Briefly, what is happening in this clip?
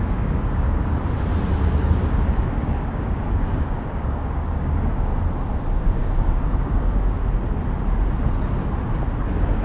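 Steady road traffic: cars driving past on a busy street, a continuous engine and tyre rumble.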